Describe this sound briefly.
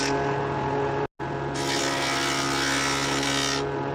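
Woodworking machine's cutter running steadily while the edges of a pine hive box are fed through it to cut rebates.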